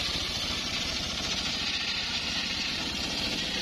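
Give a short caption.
Homemade engine-driven circular sawmill ripping an acacia slab lengthwise: the big blade's high, steady cutting noise over the engine running.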